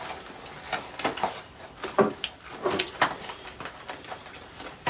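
Close-miked eating sounds, chewing and small mouth noises, mixed with the crinkle and rustle of a cardboard box being opened, heard as a scatter of short clicks and crackles.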